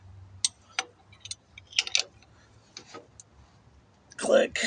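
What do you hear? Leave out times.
Combination wrench clicking and clinking against the driveshaft flange bolts at the differential pinion as they are tightened by hand.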